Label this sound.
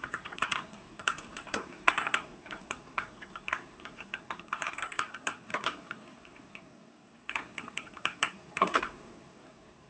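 keyboard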